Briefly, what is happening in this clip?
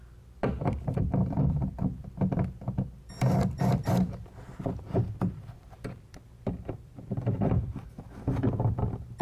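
Cordless Milwaukee impact driver running bolts into a bracket in several short bursts with pauses between. The loudest bursts have a dense, rapid hammering rattle.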